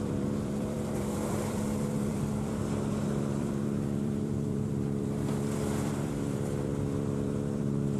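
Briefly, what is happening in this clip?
A boat's engine running steadily, a low drone of several unchanging tones. Water noise and wind on the microphone lie over it, with the wind swelling briefly now and then.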